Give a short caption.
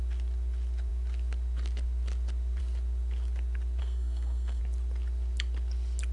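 A mouthful of plain granulated white sugar being chewed close to a microphone: faint, scattered little crunches and mouth clicks over a steady low hum.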